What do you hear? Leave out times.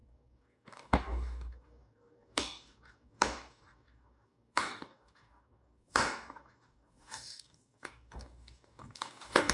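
A cardboard keyboard box being handled as its printed paper sleeve is slid off: irregular knocks, scrapes and rustles of card against card, with a few heavier thuds.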